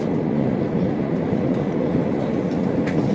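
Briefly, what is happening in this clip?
Steady running noise of an E2 series Shinkansen train heard inside the passenger cabin.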